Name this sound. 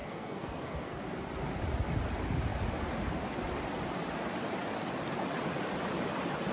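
stream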